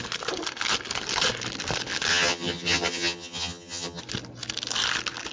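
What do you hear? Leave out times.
The foil wrapper of a 2015 Panini Clear Vision football card pack being torn open and crinkled by hand.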